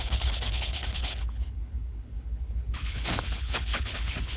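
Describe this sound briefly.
Pencil scratching and rubbing on paper in quick strokes, sketching and shading.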